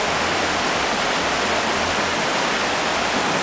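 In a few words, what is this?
waterfall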